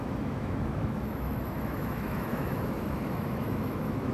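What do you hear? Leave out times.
City road traffic: a steady noise of car engines and tyres, with a few swells as cars drive past close by.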